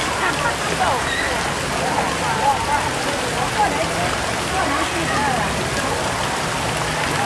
Ln., Dayong St., Zhonghe Dist., New Taipei City - Flow sound
Flow sound, Next to the park and the traditional market
Sony Hi-MD MZ-RH1 +Sony ECM-MS907